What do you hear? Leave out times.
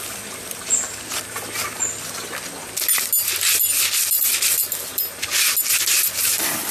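Dried prawns being crushed and ground with a hand-held stone on a flat stone grinding slab.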